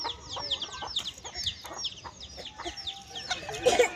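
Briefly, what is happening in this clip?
Chickens calling: a fast, steady run of short, high, falling chirps.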